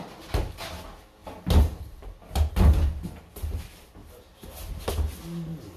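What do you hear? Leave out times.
Irregular knocks and thumps, many of them heavy, from things being handled and bumped close to the microphone, with a few short bits of voice.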